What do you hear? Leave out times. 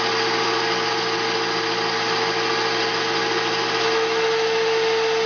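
Benchtop metal lathe running with a steady whine from its motor and drive.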